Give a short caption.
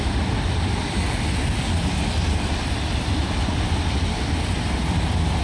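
City street traffic on rain-wet pavement: a steady rumble of engines and tyre noise.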